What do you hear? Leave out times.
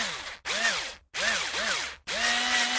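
Electric drill motor running in many short bursts, each one spinning up to a steady whine and winding back down.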